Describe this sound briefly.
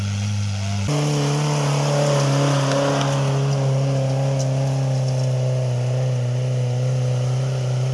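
Off-road vehicle engines running under load, their pitch sinking slowly at times.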